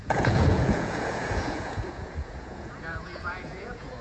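Two people plunging together into a creek from about 15 feet up make a single loud splash a moment in. The churning water dies away over a second or so.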